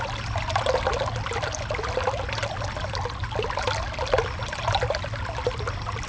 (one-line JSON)
{"title": "國立台東大學知本校區, Taitung County - small stream", "date": "2014-09-04 15:29:00", "description": "The sound of a small stream of water\nZoom H2n MS +XY", "latitude": "22.73", "longitude": "121.07", "altitude": "57", "timezone": "Asia/Taipei"}